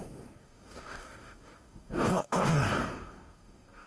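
A person's loud sigh close to a helmet-mounted microphone, in two breaths a little over two seconds in, the voice falling in pitch.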